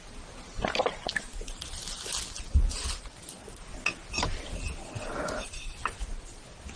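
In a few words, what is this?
eating sounds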